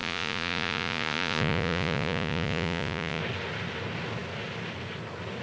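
Outdoor construction-site machinery noise: a steady engine drone, joined about one and a half seconds in by a louder low rumble that eases off toward the end.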